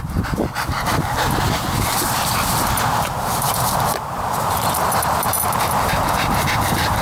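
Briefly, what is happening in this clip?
Border collie panting close by, winded from chasing a frisbee.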